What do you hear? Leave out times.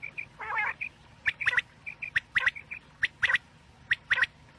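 Quail (batair) calling.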